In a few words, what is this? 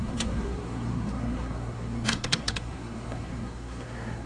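hum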